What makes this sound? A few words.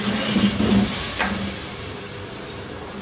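simmering stock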